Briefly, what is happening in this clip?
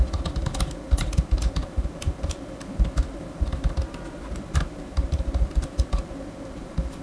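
Typing on a computer keyboard: faint, irregular keystrokes over a steady hum.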